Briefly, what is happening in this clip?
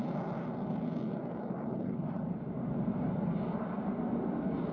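Eurofighter Typhoon's twin EJ200 turbofans in a flying display, a steady jet noise that builds gradually.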